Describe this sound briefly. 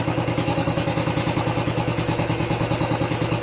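Royal Enfield single-cylinder motorcycle engine idling steadily with an even, rapid beat.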